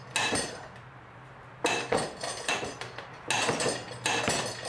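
Steel mount/demount bar of a Harbor Freight manual tire changer clanking and scraping metal-on-metal against the changer's post and an aluminum rim as it is levered around to work a tire bead onto the rim. The clanks come in bunches, one about half a second in and two longer runs after about two seconds.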